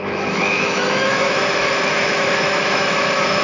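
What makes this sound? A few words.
electric drill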